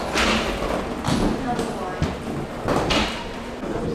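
Indistinct background voices with three sharp thumps, the loudest about half a second in and about three seconds in.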